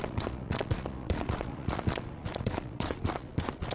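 Footsteps: a run of faint, quick, uneven steps, about three or four a second.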